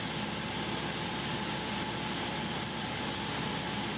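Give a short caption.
Single-engine light aircraft's piston engine and propeller droning steadily, heard from inside the cockpit in cruise flight.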